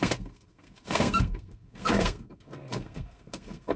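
Heavy thuds and scraping of a plywood-and-MDF floor panel being wrenched and knocked as it is forced loose, three big knocks with the loudest about two seconds in, then smaller knocks. The panel is caught on something as it is pried free.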